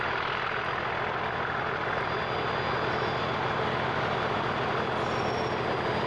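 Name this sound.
diesel locomotive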